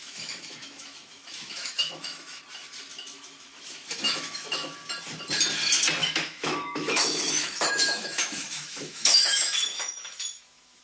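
Clinking and clattering, like glass and crockery, with many sharp knocks and a few short ringing tones, falling almost quiet for about a second near the end.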